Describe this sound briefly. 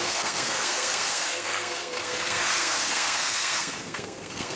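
Wind rushing over a hand-held camcorder's microphone and skis hissing over packed snow on a downhill run.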